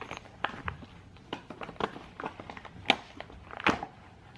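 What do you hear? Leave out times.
Silicone shoe cover being stretched and worked over a sneaker by hand: scattered soft rubbery rustles and crackles.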